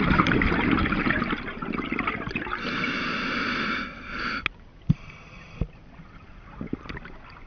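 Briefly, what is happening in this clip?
Scuba diver breathing through a regulator.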